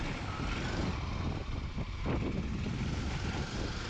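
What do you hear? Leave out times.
Dual-sport motorcycle engine running at low speed on a stony gravel track, with a continuous rumble of wind on the microphone and frequent knocks and rattles from stones under the tyres and the bike's bodywork.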